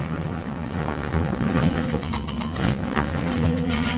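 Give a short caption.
Excavator's diesel engine running steadily under load while its steel bucket digs through broken rock.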